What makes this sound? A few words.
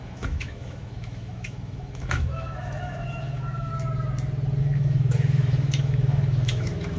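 rooster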